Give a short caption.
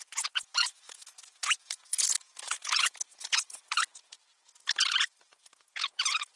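Bubble wrap and plastic packaging on a scooter crinkling and rustling in quick, irregular bursts as it is handled and pulled out of its cardboard box.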